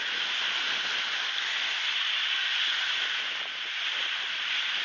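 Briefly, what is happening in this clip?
Small waves washing over a shell-and-pebble shore, mixed with wind buffeting the microphone, as a steady hiss with gentle swells. The sound is thinned by noise reduction and a high-pass filter.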